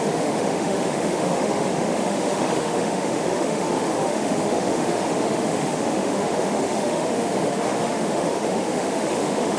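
Steady rushing of a fast-flowing river over rocks.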